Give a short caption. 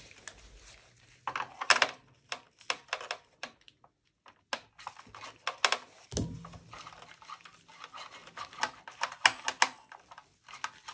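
Irregular clicks, taps and short scrapes of a screwdriver and hands working at the screws and plastic shroud of a Dell OptiPlex 7080's CPU cooler.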